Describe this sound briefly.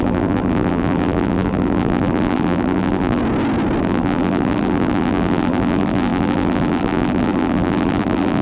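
Dirt bike engine running steadily at cruising speed on the road, with wind rushing over the bike-mounted camera's microphone.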